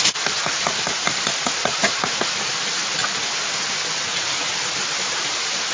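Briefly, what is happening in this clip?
A quick rapid high-pitched rasping that cuts off abruptly.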